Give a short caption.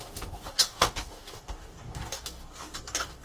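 Shrink-wrap being peeled off a sealed trading card box.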